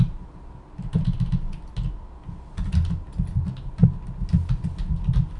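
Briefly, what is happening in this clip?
Typing on a computer keyboard: keystrokes in irregular runs with short pauses between them.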